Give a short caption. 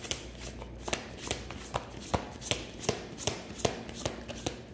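A deck of tarot cards being shuffled by hand.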